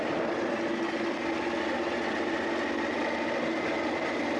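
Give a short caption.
Off-road trail motorcycle engine running steadily under way on a gravel dirt track, its pitch holding fairly even with small rises and falls.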